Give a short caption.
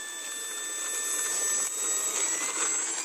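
Durafly T-28 Trojan model plane's electric motor and propeller whining on its takeoff roll, slowly rising in pitch and loudness.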